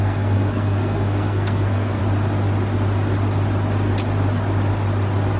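Steady low machine hum with an even background of noise, unchanging throughout, with a few faint clicks.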